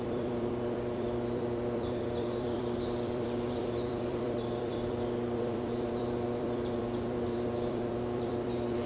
ERM fieldwork -mine air intake facility from 100 meters
ventilation air intake sound from an oil shale mine 70+ meters below